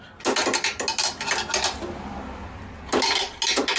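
Wrench on the nut and bolt of a flywheel lock, snugging it down: two runs of quick metallic clicks and clinks, the second starting about three seconds in.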